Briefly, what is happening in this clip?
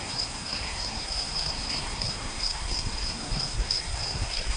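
Outdoor insect chorus.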